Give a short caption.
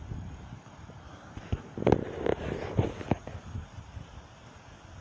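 Wind gusting across the camera's microphone: low rumbling buffets that swell and fade.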